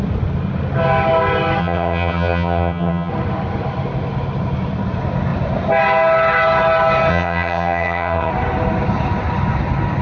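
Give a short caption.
Freight train's locomotive air horn sounding the grade-crossing signal in a chord of several tones: long, long, short, long.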